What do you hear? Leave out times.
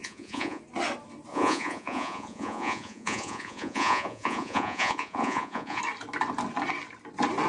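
A steel spoon stirring sugar into jaggery water in an aluminium saucepan, scraping and knocking against the pan's sides and bottom as the liquid swirls.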